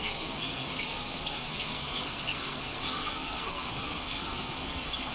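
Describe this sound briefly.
Steady background hiss with many short, high chirps scattered irregularly through it.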